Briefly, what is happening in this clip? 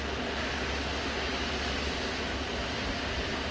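Steady jet aircraft noise on an airport apron.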